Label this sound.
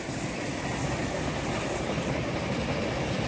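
freight train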